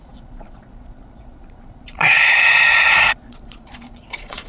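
A man's mouth sounds while eating: one loud breathy sound lasting about a second, about two seconds in, with faint clicks and chewing around it.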